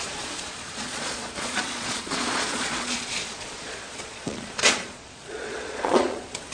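Paper towel rustling as it is handled and tucked under the motorcycle engine, with a sharp tap about four and a half seconds in and a short dull knock just after.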